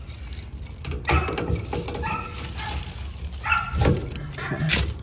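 Clicks and knocks of brass service-valve caps and a tool being handled at an air-conditioner condenser's valves. A few short, high-pitched animal calls sound in the background.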